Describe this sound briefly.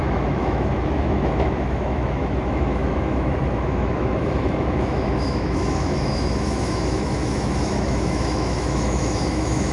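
MTR Island Line M-Train heard from inside a passenger car as it runs: a steady rumble of wheels and running gear.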